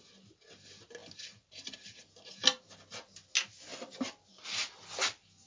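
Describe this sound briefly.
Containers handled on a workbench: a string of separate light knocks and clacks with faint rubbing between them, as a tin of paint thinner and a small plastic measuring bottle are picked up and set down and a red plastic cap is taken off.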